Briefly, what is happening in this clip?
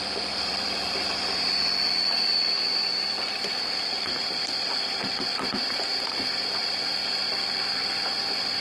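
Homemade reed switch motor running at 30 V: a steady high-pitched whine over a low hum.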